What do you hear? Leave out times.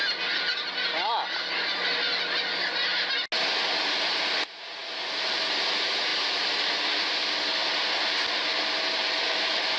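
Gulls calling over a fishing boat's deck.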